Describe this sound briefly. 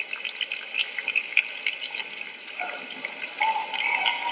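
Theatre audience applauding steadily, with a few cheers over the top.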